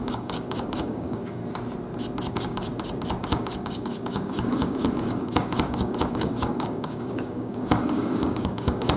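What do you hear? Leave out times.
Pencil lead scratching on a small wooden connecting rod in quick, short strokes, rubbing on graphite as a dry lubricant where the part will turn on its pin.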